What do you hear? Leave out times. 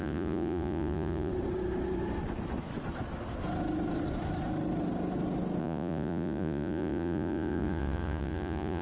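Birel N35 rental go-kart's engine at speed, heard onboard.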